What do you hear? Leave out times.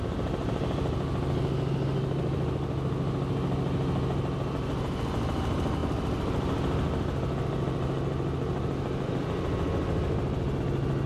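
Helicopter in flight heard from inside the cabin: the engine and rotor make a loud, steady drone with a deep even hum that holds throughout.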